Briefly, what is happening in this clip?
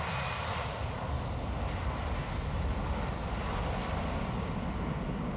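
Airbus A330-300's twin Rolls-Royce Trent 700 turbofans at takeoff thrust during the takeoff roll and climb-out.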